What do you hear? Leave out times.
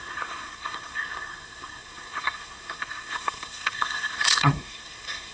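Hockey skate blades scraping and ticking on lake ice as a skater approaches.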